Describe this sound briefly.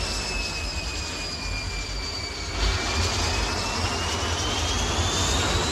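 Jet fighter's engine landing on an aircraft carrier deck.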